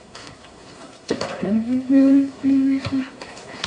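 A woman humming softly for about two seconds, starting about a second in: a short rise in pitch, then a level tone broken into three held notes.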